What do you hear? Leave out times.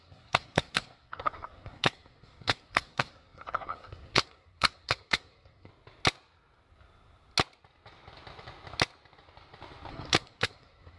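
Paintball marker firing in quick strings of sharp pops, two to six shots at a time.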